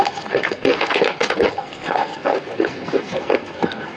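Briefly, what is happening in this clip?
Close-up crunching of white slate pencils being bitten and chewed.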